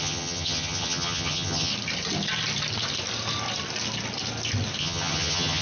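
Chicken deep-frying in hot oil in a large wok: a steady sizzle dotted with fine crackles as pieces go in. Near the end a few dull knocks as a slotted spatula stirs the pieces in the pan.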